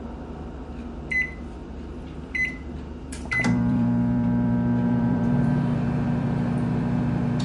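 Panasonic microwave oven: three short keypad beeps about a second apart as the time is entered and started, then the oven starts up and runs with a steady hum.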